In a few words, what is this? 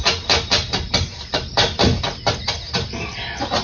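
razor scraping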